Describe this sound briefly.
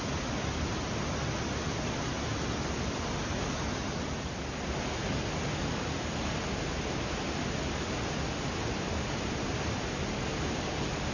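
The Rhine Falls, a wide, powerful waterfall, heard close up as a loud, steady rush of crashing water.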